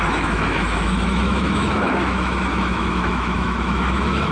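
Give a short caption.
Diesel engine of Caterpillar earth-moving equipment running.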